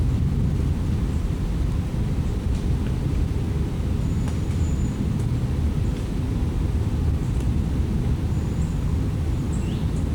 Soundscapes > Nature
20250910 14h10 Gergueil forret West Q5
Subject : Ambience recording of the western forest in Gergueil. Date YMD : 2025 September 10 around 14h10 Location : Gergueil 21410 Bourgogne-Franche-Comte Côte-d'Or France Hardware : Dji Mic 3 internal recording. Weather : Processing : Trimmed and normalised in Audacity. Notes : Left the mic under a steep rocky formation going down the "combe".